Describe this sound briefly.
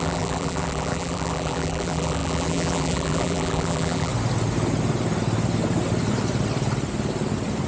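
Motorbike and car engines running as vehicles drive through a flooded street, with water swishing under their wheels.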